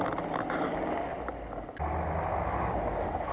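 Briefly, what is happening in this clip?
Off-road engines labouring through deep mud, pitch rising and falling with the throttle.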